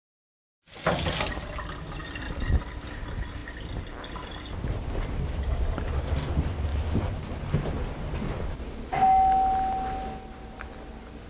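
A doorbell chimes once about nine seconds in: a single clear tone that starts sharply and dies away over about a second. Before it there is only a short silence and then faint background noise.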